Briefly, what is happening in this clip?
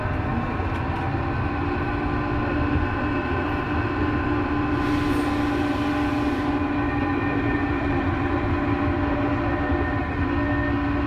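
Tokyo Metro 03 series chopper-control subway car running, heard from inside the motor car.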